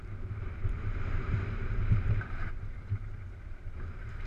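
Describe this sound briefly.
Mountain bike running fast down a dry dirt trail: wind rushing over the camera microphone and tyres rolling over dirt and stones, with low thuds as the bike hits bumps.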